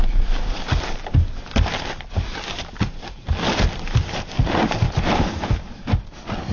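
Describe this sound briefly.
Pregnant Weimaraner nesting before whelping, digging at and rustling the fleece blankets in her whelping box: a long run of irregular scratching and crumpling fabric sounds with brief lulls.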